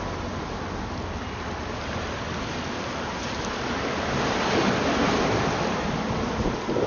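Wind blowing over the microphone, rumbling, over the wash of choppy sea waves; the rush swells briefly about halfway through.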